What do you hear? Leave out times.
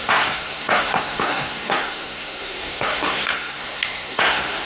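Bench-top pneumatic cable-labeling machine cycling: quick runs of sharp clacks and clicks as its air cylinders clamp and wrap labels onto a wire, coming in three spells. A steady hiss and a faint hum run underneath.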